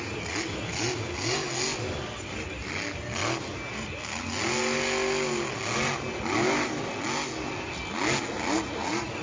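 Grave Digger monster truck's supercharged V8 revving hard in repeated bursts, its pitch swinging up and down, with one long rise and fall about halfway through.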